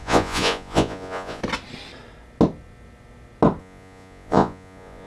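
Fleece fabric rustling as it is gathered and spread out, followed by three sharp knocks about a second apart.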